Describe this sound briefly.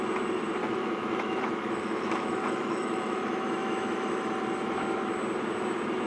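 Radio-controlled scale Cat 374F excavator running steadily as it digs and swings, an even mechanical whine.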